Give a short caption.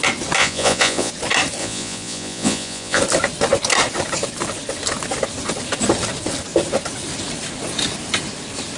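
Spatula stirring a thick, sticky mashed-squash mixture in a metal pot, scraping and tapping against the pot's sides and bottom: faint, irregular scrapes and clicks, often several in quick succession.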